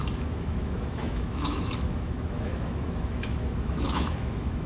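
A man sipping broth from a small cup in a few short slurps, with eating noises, over a steady low hum.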